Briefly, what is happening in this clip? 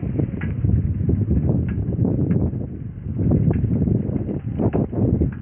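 Wind rushing over the phone's microphone while riding.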